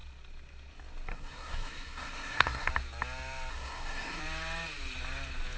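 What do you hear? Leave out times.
Two-stroke scooter engine revving hard under way.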